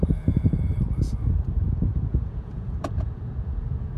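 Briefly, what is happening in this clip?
A car in motion heard from inside the cabin.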